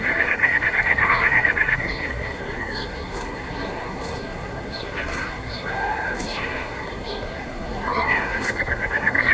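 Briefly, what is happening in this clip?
Wild birds calling.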